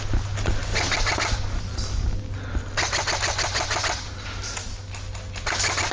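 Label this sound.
airsoft gun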